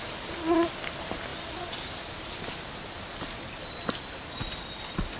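A faint whine of swarming mosquitoes, with thin high tones coming and going through the second half and a few soft ticks.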